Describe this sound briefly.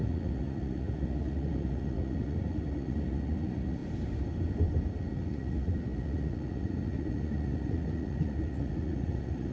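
Steady low rumble and hum inside a Bombardier ART light-metro car on the Yongin EverLine, with a faint steady whine above it, as the train runs into a station and stands at the platform.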